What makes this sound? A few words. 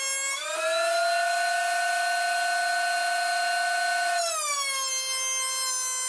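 thickness planer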